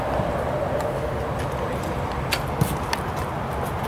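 Footballs being kicked during shooting practice, with a few short sharp thuds, the loudest a little past halfway through. A steady low outdoor hum lies underneath.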